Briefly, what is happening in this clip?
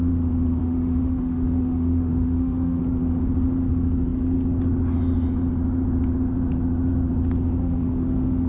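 Boat's outboard motor running steadily at constant speed, a loud, even drone with a strong fixed pitch and a low hum beneath it.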